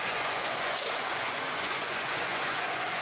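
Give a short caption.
O scale model train running on its track.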